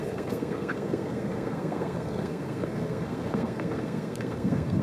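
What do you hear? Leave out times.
Steady wind rumble on the microphone out on open water, sprinkled with small clicks and pops throughout.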